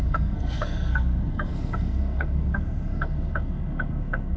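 Turn-signal indicator ticking steadily in the truck cab, about three ticks a second, over the low rumble of the Scania's idling diesel engine while the truck waits at a roundabout.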